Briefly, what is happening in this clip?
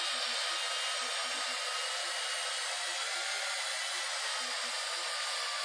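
Black & Decker EGBHP188 18V cordless hammer drill/driver driving a 45 cm long, 8 mm screw into a wooden beam.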